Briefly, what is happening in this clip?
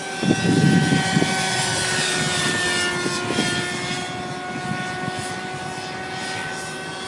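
High-pitched whine of a petrol-engined model helicopter in flight, its engine and rotor pitch wavering slowly up and down as it manoeuvres.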